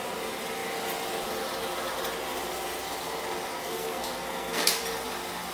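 iRobot Roomba i6+ robot vacuum running across a hardwood floor: a steady motor hum with a few fixed tones, and one brief sharp click about five seconds in.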